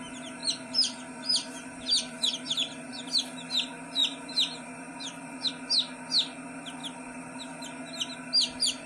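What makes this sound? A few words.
chick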